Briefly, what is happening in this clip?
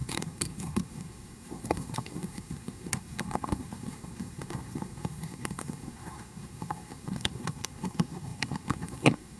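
Dwarf hamster gnawing a shelled peanut held in its paws: close, rapid, irregular small clicks of its teeth on the nut, coming in clusters.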